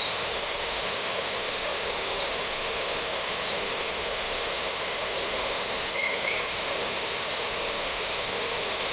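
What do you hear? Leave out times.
Steady, high-pitched insect chorus that holds unbroken throughout, over a fainter even hiss.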